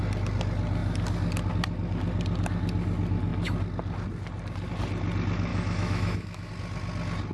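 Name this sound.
engine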